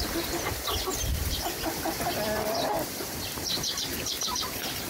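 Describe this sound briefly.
Domestic hens clucking on and off as they feed, in short repeated calls that come in clusters. A few low muffled bumps.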